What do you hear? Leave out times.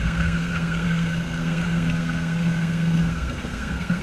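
Water rushing along the hull of a small sailing yacht heeled and under way, with wind buffeting the microphone in a steady low rumble.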